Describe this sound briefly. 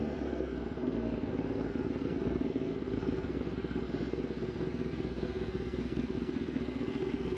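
Kawasaki ZX-10R's inline-four engine coming off the throttle as the bike slows to a stop.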